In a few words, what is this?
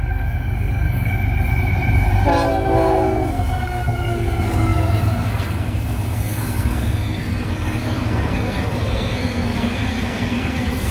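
train horn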